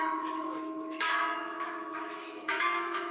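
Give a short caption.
A row of large bronze Thai temple bells struck one after another by people walking along beneath them.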